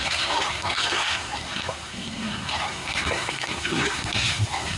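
Hands splashing and sloshing in shallow muddy water in irregular bursts, groping for fish in a drained pond.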